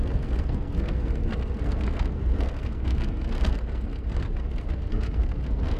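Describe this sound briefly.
Suzuki Jimny driving up a gravel track, heard from inside the cab: a steady low engine and road rumble, with loose stones crackling and popping under the tyres throughout.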